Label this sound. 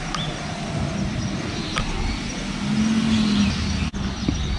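ambience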